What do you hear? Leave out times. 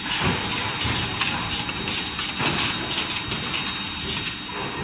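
Forging line with an induction heating furnace and presses running. Frequent short metallic clanks and knocks sound over a steady machine hum and a thin, steady high-pitched whine.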